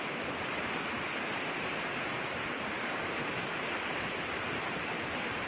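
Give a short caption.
Muddy floodwater released from a dam rushing and churning past a concrete wall: a steady, unbroken rush of turbulent water.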